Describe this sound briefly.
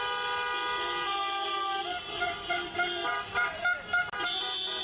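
Many car horns honking at once at several different pitches, in long held blasts that overlap.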